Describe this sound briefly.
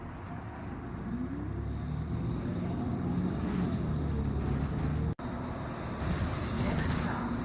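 City transit bus heard from inside the cabin while driving: engine and transmission whine rising in pitch as it pulls away and falling as it slows, several times over, with road rumble and a few short hisses.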